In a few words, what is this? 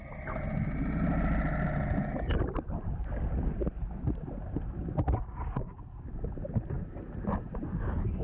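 lobster pot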